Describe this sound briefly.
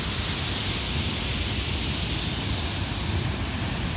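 Mountain stream and waterfall rushing steadily, a continuous roar of water.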